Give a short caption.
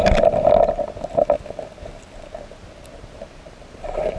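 Muffled underwater scraping, knocking and gurgling as a gloved hand moves rocks and gravel on a creek bed, in irregular spells with a few sharp clicks, over a steady hum.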